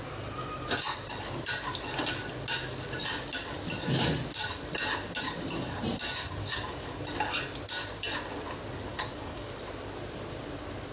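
A metal spoon stirring and scraping cashews and raisins frying in ghee in a metal kadai: a quick, irregular run of clicks and scrapes against the pan over a faint steady sizzle. The stirring thins out about eight seconds in.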